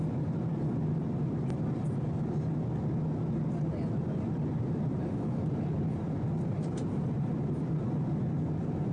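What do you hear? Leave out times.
Steady cabin noise of a Boeing 787-8 airliner in cruise: an unbroken rush of air with a constant low hum.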